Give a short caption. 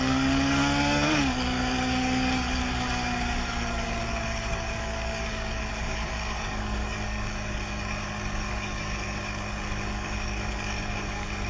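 Honda CBR600F4i sportbike's inline-four engine heard from an onboard camera.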